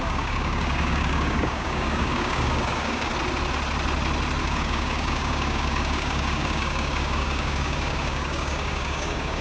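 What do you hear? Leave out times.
A bus engine running with a steady low hum.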